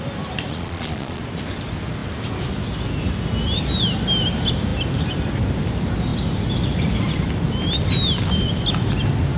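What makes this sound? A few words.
bird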